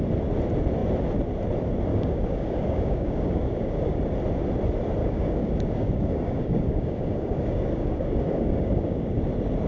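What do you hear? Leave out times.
Steady rush of wind buffeting the microphone of a camera mounted on a moving road bike, mixed with the rumble of the tyres rolling on tarmac.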